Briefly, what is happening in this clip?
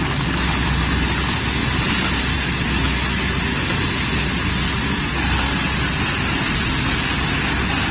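Rotary liquid bottle filling machine running steadily: a continuous mechanical hum mixed with the hiss of running water.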